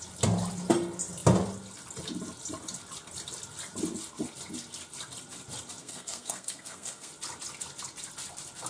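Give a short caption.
Kitchen tap running a steady stream of water onto boiled noodles in a stainless mesh strainer, rinsing them to chill them.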